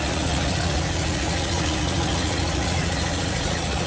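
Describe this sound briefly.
Freshly rebuilt Chevrolet 235 inline-six running on an engine stand.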